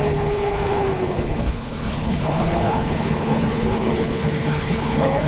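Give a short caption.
The Grand Éléphant mechanical elephant's diesel engine and hydraulics running with a steady hum.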